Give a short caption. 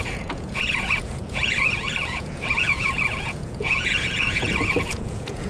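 Spinning reel's drag buzzing in about seven short bursts as a hooked king salmon pulls line off against it.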